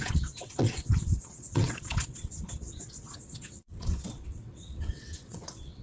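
A metal ladle stirs water kimchi brine in a stainless steel basin, sloshing the liquid with light clinks, for about the first two seconds. After that come soft scattered patters as sliced green onions drop into the liquid.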